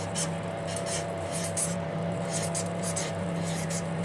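Handwriting with a pen: short strokes at irregular intervals, over a steady low electrical hum.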